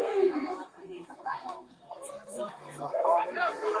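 Indistinct chatter of several people talking at once, voices overlapping so that no words stand out.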